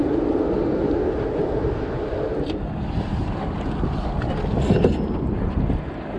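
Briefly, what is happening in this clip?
A boat's outboard motor running while the boat moves, with wind buffeting the microphone.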